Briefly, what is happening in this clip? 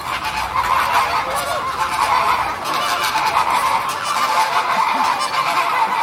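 A flock of waterfowl honking and calling together, many voices overlapping in a steady, dense chorus.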